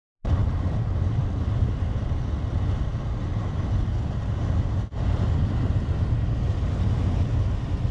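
Road and wind noise from a moving car on a highway: a steady low rumble with hiss, wind buffeting the microphone. It starts abruptly about half a second in and breaks off for an instant about four and a half seconds in.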